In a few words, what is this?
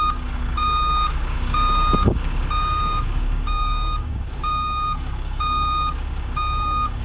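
dump truck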